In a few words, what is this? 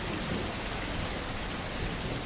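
rain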